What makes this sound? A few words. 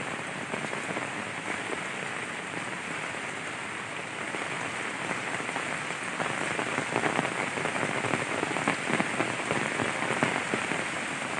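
rain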